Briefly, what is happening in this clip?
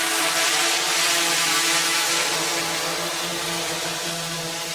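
DJI Inspire 1 Pro quadcopter's propellers giving a loud, steady buzzing hum as it comes down and hovers close by before landing.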